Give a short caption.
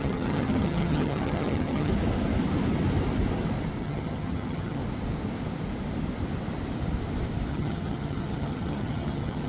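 Muddy floodwater rushing down a rocky gully: a loud, steady rush of turbulent water.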